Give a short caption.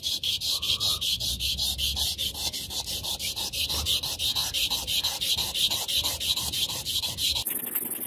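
Small handheld sharpening stone rubbed back and forth along the edge of a steel knife blade held in a vise, a steady scraping with quick even strokes.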